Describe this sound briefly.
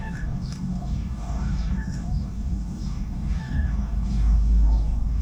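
Chickens clucking, with many short calls one after another, and high little chirps throughout. A low rumble sits underneath.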